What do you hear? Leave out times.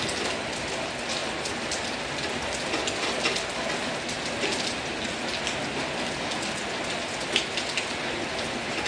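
Heavy rain falling steadily, with many close drops ticking sharply on a hard surface.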